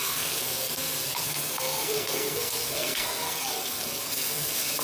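Garlic, ginger and green chilli paste frying in hot oil in a kadai: a steady sizzling hiss with scattered sharp crackles and pops.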